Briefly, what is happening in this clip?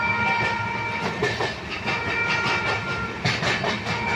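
Passenger train running through a station, heard from inside a coach: a steady rumble with wheels clicking over rail joints and points.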